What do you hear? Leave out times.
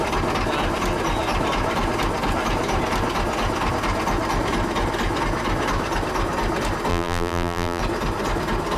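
A wooden boat's engine running with a fast, even chugging.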